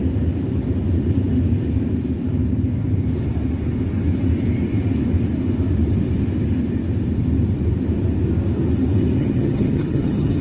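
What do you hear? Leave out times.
Intercités passenger coaches rolling steadily past along the platform: a continuous low rumble of wheels on the rails, with a faint higher whine over it.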